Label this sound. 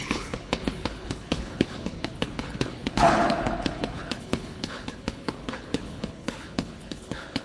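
punching bag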